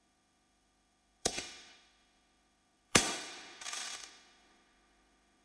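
Flamingo Bomb consumer artillery shells going off: two sharp bangs nearly two seconds apart, the second louder, each fading away quickly. The second bang is followed about half a second later by a shorter, rougher burst of noise.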